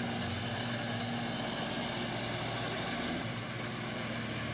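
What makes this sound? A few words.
riding mower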